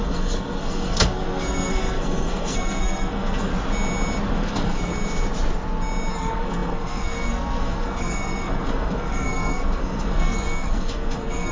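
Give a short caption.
Škoda 27Tr trolleybus running in service.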